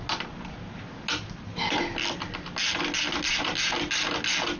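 Small hand ratchet wrench clicking as it is swung back and forth: a few single clicks at first, then from about three seconds in a quick, even run of clicks, about four a second.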